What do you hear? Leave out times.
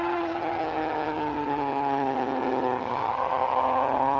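2020 Yamaha R6's inline-four engine heard from the rider's seat at speed, the revs rising and falling in long sweeps as the bike accelerates and backs off, with wind and road noise underneath.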